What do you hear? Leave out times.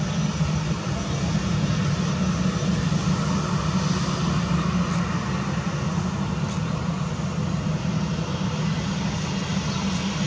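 Airbus A320-214's CFM56 jet engines running with a steady rumble as the airliner taxis.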